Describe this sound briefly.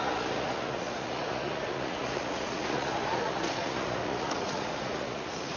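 Table tennis rallies: the celluloid ball clicking sharply off bats and table, over a steady murmur of crowd voices.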